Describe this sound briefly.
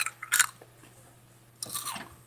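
Crunchy Hot Cheetos being bitten and chewed close to the microphone.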